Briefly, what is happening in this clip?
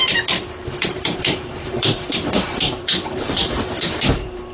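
Interlocking wooden deck tiles clicking and clattering as they are handled and fitted together.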